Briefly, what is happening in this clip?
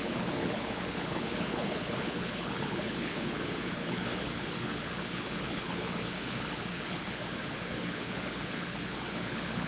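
Steady hum and hiss of a seawater holding tank's pumps and aeration running, level and unchanging.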